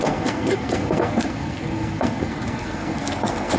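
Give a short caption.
A metal spoon scraping and tapping in a strainer as blended tomato is pressed through to squeeze out the juice.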